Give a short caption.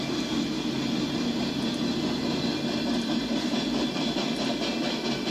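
Freight train of coal hopper cars rolling past: a steady rumble of wheels on rail.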